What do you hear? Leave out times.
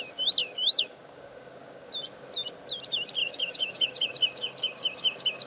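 Woodlark (Lullula arborea) singing two phrases, each a run of repeated liquid whistled notes.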